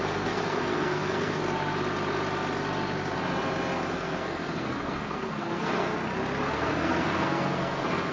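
Compact tractor's diesel engine running steadily; its pitch dips briefly and recovers about six seconds in.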